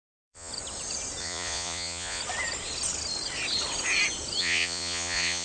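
Outdoor ambience of birds calling with short chirps and whistles, over a high chirp that repeats evenly like an insect's and a low rumble. The sound begins just under half a second in.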